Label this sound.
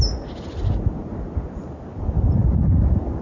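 bird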